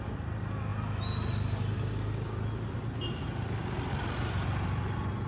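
Street traffic: a motor vehicle's engine running with a steady low hum, its noise swelling and fading as it passes through the middle, with a couple of short high chirps.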